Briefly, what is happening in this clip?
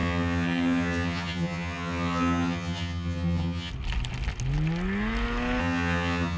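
Snowmobile engine revving up and easing off over and over.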